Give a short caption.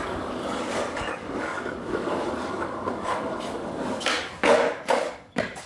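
Skateboard wheels rolling over asphalt close to the microphone, a sustained rough rumble, broken by a few sharp clacks of the board striking the ground.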